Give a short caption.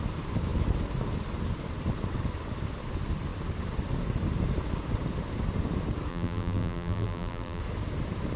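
Heavy rain falling on a paved street, a steady rushing noise with a strong low rumble.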